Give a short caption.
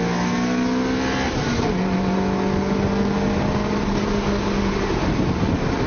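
Engine of a 1991 Honda Civic hatchback heard from inside the cabin under road and wind noise while driving.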